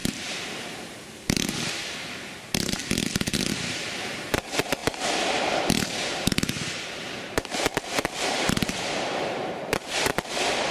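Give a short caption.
World Class 'Home Team' 500 gram fireworks cake firing its 47-shot fan.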